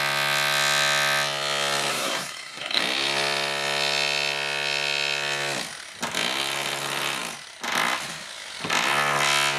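Corded electric power tool cutting into stucco to break it out, its motor running at full speed with a steady high whine; it is let off and spins down, then spins back up, about three times.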